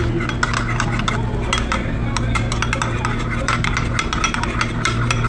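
A metal spoon stirring a thick sauce in a ceramic bowl: quick, irregular clicks and scrapes of the spoon against the bowl.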